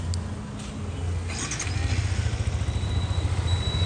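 Yamaha MT-15's 155 cc single-cylinder engine is started about one and a half seconds in and settles into a steady, low, pulsing idle, freshly filled with new oil.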